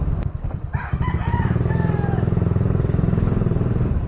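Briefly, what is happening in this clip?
Motorcycle engine running while riding slowly. It gets louder and eases off several times as the bike speeds up and slows.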